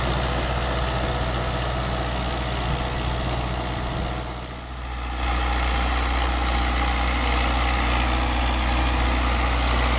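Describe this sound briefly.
New Holland Dabung 85 tractor's diesel engine running steadily under load, pulling an 18-disc harrow.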